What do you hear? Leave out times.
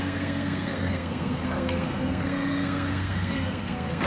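Demolition machine's engine and hydraulics running steadily while its crusher jaw works concrete.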